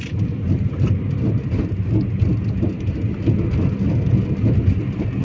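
Steady low rumble of a car driving along a street, heard from inside the cabin.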